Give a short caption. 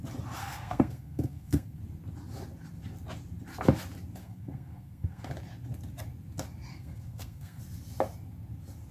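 Ballpoint pen writing and tapping on a paper workbook.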